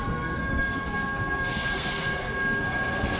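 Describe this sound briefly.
Slow-moving freight train hauled by SRY Rail Link diesel locomotives, with steady engine and wheel-on-rail noise and a continuous high-pitched wheel squeal.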